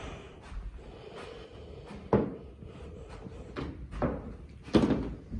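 Soft, irregular thuds and knocks from someone walking through empty carpeted rooms with a handheld camera: footfalls and handling bumps, a few of them louder.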